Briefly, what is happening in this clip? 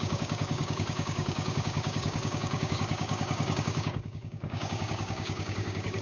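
Suzuki 125 cc motorcycle's single-cylinder four-stroke engine idling steadily.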